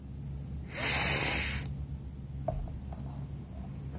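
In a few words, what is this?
rubber chicken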